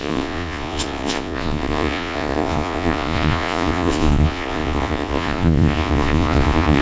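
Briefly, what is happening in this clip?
Mountain bike rolling fast over dirt singletrack.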